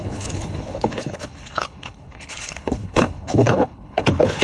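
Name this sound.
pickup truck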